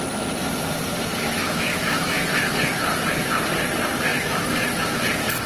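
Seat and guide machine spindle running with a steady high whine while a homemade pilot-guided cutter cuts a valve spring seat into a Honda B20 aluminium cylinder head, taking it down for beehive valve springs. A rhythmic scraping from the cut, about three times a second, sets in about a second in.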